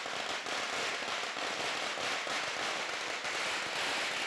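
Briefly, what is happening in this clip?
A long string of firecrackers laid out on the road going off in a fast, continuous run of loud bangs.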